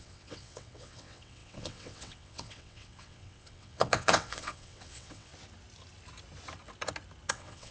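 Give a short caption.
Irregular small clicks, taps and rustles of plastic electrical connectors being plugged together and a park detect switch's wiring harness being pressed into its plastic clips by gloved hands.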